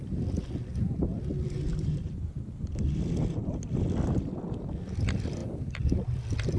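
Wind buffeting the camera's microphone, a loud steady low rumble, with scattered short clicks and rustles from handling close to the microphone.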